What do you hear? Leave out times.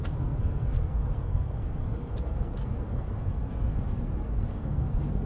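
Street traffic heard from a moving bicycle: a steady low rumble with a few scattered light clicks.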